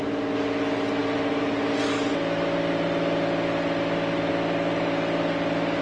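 Steady mechanical hum of a running motor, made of several steady tones; the mix of tones shifts slightly about two seconds in.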